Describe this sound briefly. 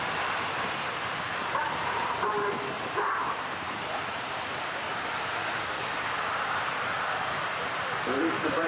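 Jet engines of several BAE Hawk trainers running on the runway ahead of takeoff, a steady even rush of noise. Faint public-address commentary comes in now and then.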